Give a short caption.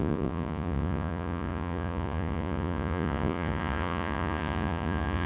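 Boeing 777-200ER's twin Rolls-Royce Trent 892 turbofans at takeoff thrust: a loud, steady jet roar through the takeoff roll, lift-off and climb-out.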